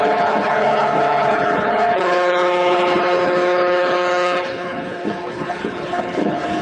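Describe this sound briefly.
Several ship and boat horns sounding together in long, overlapping blasts, a welcome salute to the arriving training ship.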